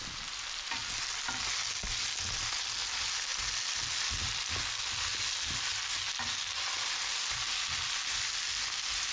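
Mixed vegetables (carrot, broccoli, cauliflower and onion) sizzling in oil in a non-stick frying pan as they soften and brown. They are stirred with a wooden spoon, with dull knocks now and then.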